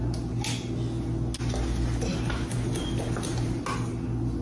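A few scattered faint clicks and taps as the seal is taken off a new plastic squeeze bottle of yellow mustard and its cap is handled, over a low steady hum.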